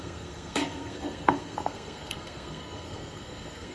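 A steel ladle clinking against a pan and a white ceramic bowl while thick semolina kheer is ladled out, a few sharp clinks with the sharpest about one and a half seconds in.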